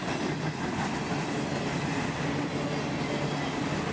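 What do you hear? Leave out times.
A CSX freight train's cars rolling past at speed at close range: a loud, steady rush of steel wheels on the rails, with clickety-clack.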